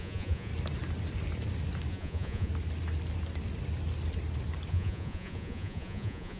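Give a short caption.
Outdoor ambience during a silent pause: a steady low rumble under a light even hiss.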